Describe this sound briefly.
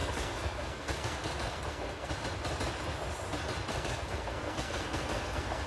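Freight train of covered hopper wagons rolling past, a steady rumble with the wheels clacking over the rail joints.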